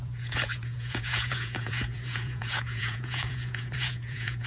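Magic: The Gathering cards being slid one by one through a hand-held stack, with light, irregular clicks and rubs of card on card over a steady low hum.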